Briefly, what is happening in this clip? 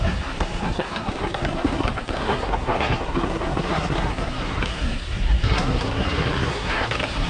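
Mountain bike ridden fast down a dry, dusty dirt trail: tyres rumbling over packed dirt and loose stones, the bike rattling over bumps, and wind buffeting the microphone.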